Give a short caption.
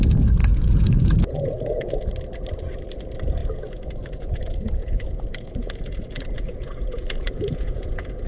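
Underwater sound picked up by a camera in the sea.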